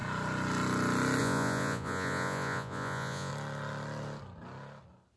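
A motor vehicle engine running steadily, off-camera, loudest about a second in, then dropping in pitch and fading out near the end.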